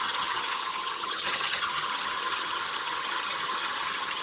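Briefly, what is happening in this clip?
Kitchen faucet stream running steadily, splashing onto an African grey parrot and into a stainless steel sink as an even hiss.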